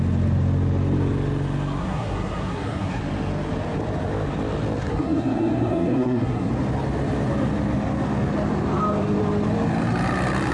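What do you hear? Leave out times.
Modified cars' engines running and revving as they drive off one after another.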